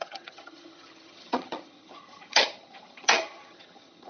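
Plastic clicks and knocks from a small plastic tank's clear lid being fitted and closed. There are a few sharp clicks, with the two loudest knocks in the second half, less than a second apart.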